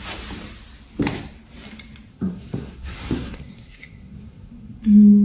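Clothing and chair rustling with soft knocks as a person settles into an armchair and handles knitting, with light clinks of metal knitting needles. About four and a half seconds in comes a brief hum-like tone, the loudest sound, and a short sound just before the end.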